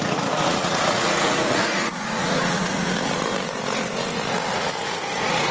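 Several champ kart engines running hard together as the pack races past, a steady high-pitched buzz of small engines that dips briefly about one and a half seconds in.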